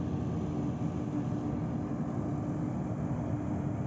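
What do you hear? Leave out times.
SANY SAG200-5 motor grader's diesel engine running steadily with a low hum as its blade cuts earth.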